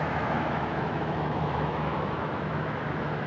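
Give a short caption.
Twin-turboprop airliner at takeoff power: engines and propellers run steadily as it rolls, lifts off and climbs, a low propeller drone under a broad rush of engine noise.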